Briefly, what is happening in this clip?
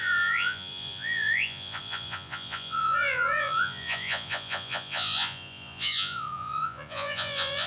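Indian ringneck parakeet calling.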